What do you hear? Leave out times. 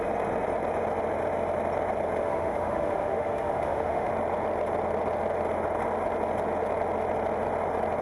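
Tractor diesel engine running at a steady speed, heard loud from inside the cab.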